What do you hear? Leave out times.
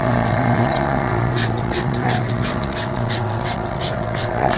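Hand trigger spray bottle squirting degreaser over and over, a quick hiss with each pull of the trigger, over a steady low hum.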